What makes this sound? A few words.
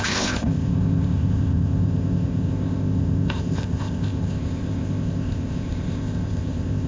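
boat livewell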